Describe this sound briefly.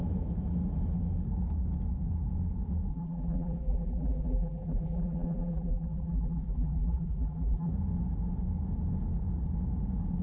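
Steady, loud rumble of wind buffeting and tyre-on-asphalt noise picked up by a camera on a moving bicycle.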